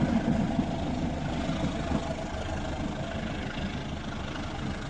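Passenger train's rear carriages rolling away, the clatter of wheels on the rails fading over the first second or so into a steady low rumble.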